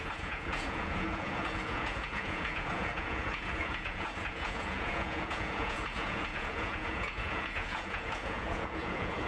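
Philippine National Railways passenger train cars rolling past at close range: a steady, loud rumble of wheels on the rails with scattered clicks as the wheels cross rail joints.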